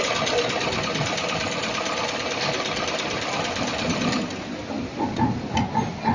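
Heavy-duty industrial pattern sewing machine stitching through a bag handle, a fast, even needle chatter that stops about four seconds in. Scattered lighter clicks and knocks follow.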